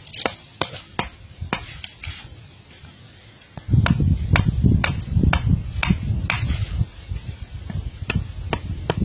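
Machete chopping at a small wooden stick: a few light taps, then from about three and a half seconds in sharp strikes about two a second, over a low rumble.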